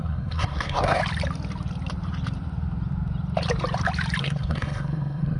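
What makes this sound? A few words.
water splash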